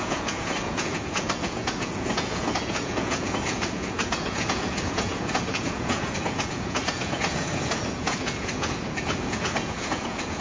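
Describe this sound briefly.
Freight cars (tank cars and covered hoppers) rolling past, their steel wheels clicking over the rail joints in a steady rapid clickety-clack.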